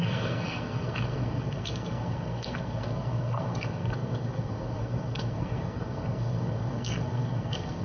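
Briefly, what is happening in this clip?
A person chewing a mouthful of fried rice, with faint scattered mouth clicks.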